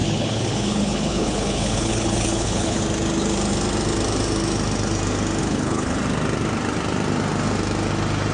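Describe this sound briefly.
Riding mower and tow-behind rotary mower, both small engines running steadily under load as they cut long grass.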